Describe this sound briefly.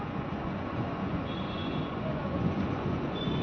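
Road traffic noise from a jammed line of trucks and buses.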